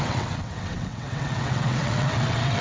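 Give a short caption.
Outdoor background of indistinct voices over a steady motor hum.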